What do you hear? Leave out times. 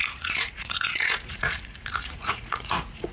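Close-miked crunching and chewing of crispy Bburinkle seasoned fried chicken.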